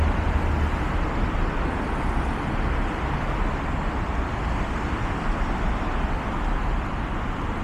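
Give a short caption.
Road traffic on a city street.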